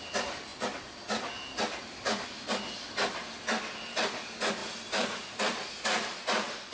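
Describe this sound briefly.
AC16-class 2-8-2 steam locomotive 221A working a train.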